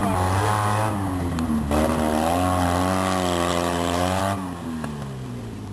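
A small rally car's engine running hard on a loose dirt course. Its pitch dips briefly about one and a half seconds in, then falls and quietens near the end as the car slows to a stop.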